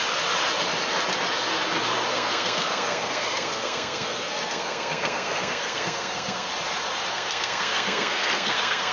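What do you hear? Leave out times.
O-scale model train running on three-rail track.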